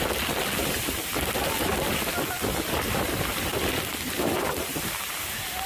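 Hurricane wind and heavy rain, the gusts buffeting the microphone with a low rumble that swells and eases in irregular surges.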